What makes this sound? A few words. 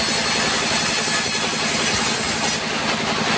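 band saw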